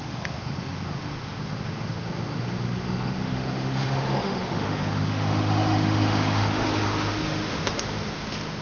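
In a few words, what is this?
vehicle engine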